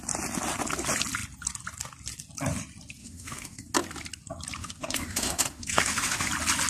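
Water sloshing and dripping as a wire-mesh fish keep basket is worked in shallow water to put a fish in, with irregular small splashes.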